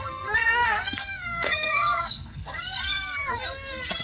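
Several cats meowing at once, many overlapping rising-and-falling calls following each other with no let-up: hungry cats calling for food as it is laid out for them.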